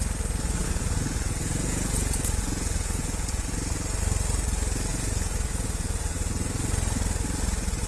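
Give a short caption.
Trials motorcycle engine running at low revs on a steep, rough downhill trail, with knocks and rattles of the bike over roots and rocks.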